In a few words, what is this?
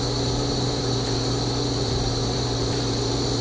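TIG welder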